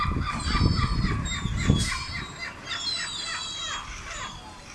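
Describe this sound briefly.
Gulls calling.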